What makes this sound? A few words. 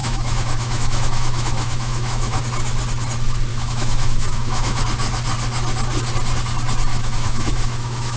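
colored pencil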